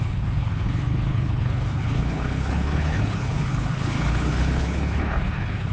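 Yamaha R15 V3's 155 cc single-cylinder four-stroke engine running steadily as the bike rides along, heard from the rider's seat with road noise.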